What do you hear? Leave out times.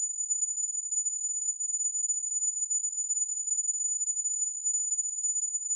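A pure 6961 Hz sine-wave test tone, one steady high-pitched whistle held without any change.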